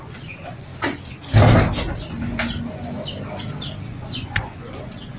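Small birds chirping, a string of short, quick falling chirps, with a single thump about one and a half seconds in.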